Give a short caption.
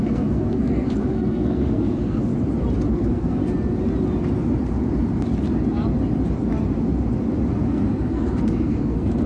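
Steady low rushing cabin noise of an Airbus A330 airliner, even in level throughout.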